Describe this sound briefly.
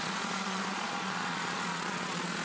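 Several chainsaws fitted with carving bars running at once, their engines rising and falling in pitch as they cut into wood.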